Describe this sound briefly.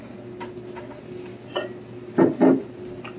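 Knocks and clinks of a small hot-sauce bottle and sauced chicken wings handled against plates on a table.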